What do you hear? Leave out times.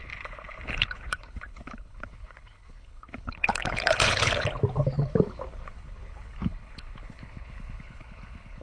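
Underwater water noise around a freediver's camera.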